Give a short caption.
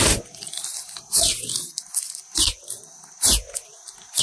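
Glossy slime being worked by hand: irregular sticky crackles and sharp pops, with a couple of longer, denser squelching stretches.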